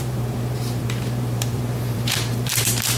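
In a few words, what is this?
paper bag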